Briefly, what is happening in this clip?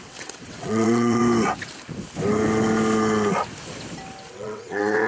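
Cattle mooing over and over.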